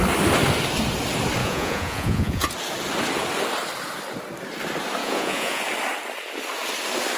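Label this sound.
waves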